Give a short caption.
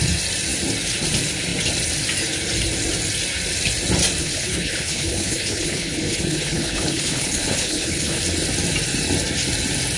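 Kitchen tap running steadily into a stainless steel sink while hands wash under the stream.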